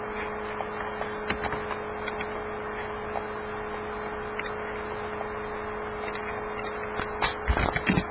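Steady hum at two fixed pitches, with a few faint clicks, then a quick run of sharp clicks near the end: a computer mouse and keyboard being used.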